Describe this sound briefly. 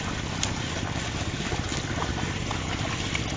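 Mud and water sloshing as a pair of bullocks drag a levelling plank through a flooded paddy field, over a steady low rumble, with a few sharp clicks.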